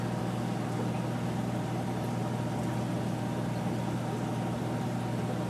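Reef aquarium pumps running: a steady low electric hum, unchanging in pitch and level.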